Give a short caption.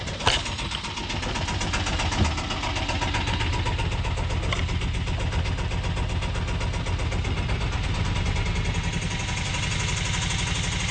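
Bukh DV10 single-cylinder marine diesel idling steadily after its yearly service.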